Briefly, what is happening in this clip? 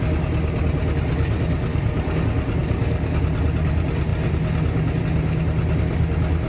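John Deere 630's two-cylinder engine running steadily under load while pulling a finish mower, heard from the operator's seat close to the exhaust stack.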